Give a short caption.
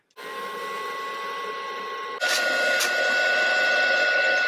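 A knife slicing scallops on a wooden cutting board, with scattered knocks and clicks of knife and dishes over a faint steady hum.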